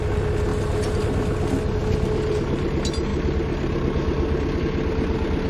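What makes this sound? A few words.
chainsaw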